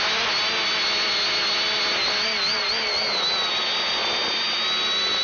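X550AIOP quadcopter's electric motors and propellers running in a hover, heard over the downlink audio as a steady high whine whose tones waver slightly in pitch with the flight corrections, over a constant hiss.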